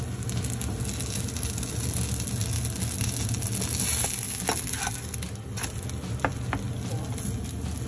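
Kimchi mung bean pancake sizzling steadily in oil in a nonstick frying pan, with a few sharp clicks in the second half as a knife cuts it in the pan.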